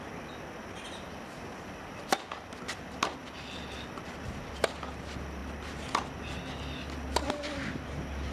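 Tennis rally on a clay court: sharp pops from racket strikes and ball bounces, roughly one every second or so, the loudest about two seconds in. A low rumble comes in about halfway through.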